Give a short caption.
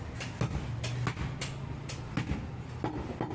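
Butcher's cleaver chopping through goat meat and bone on a wooden stump block.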